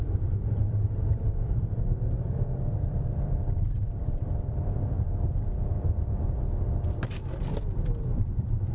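2024 Dongfeng Aeolus Huge Hybrid accelerating hard from a standstill on a full-throttle 0–100 km/h run, heard from inside the cabin as a loud, steady low drone of its hybrid powertrain and tyres, with a faint whine through the middle. A brief sharp sound comes about seven seconds in.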